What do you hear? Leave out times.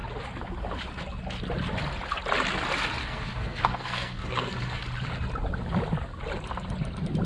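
Mercury outboard motor idling steadily at the stern, with water sloshing against the hull and wind on the microphone.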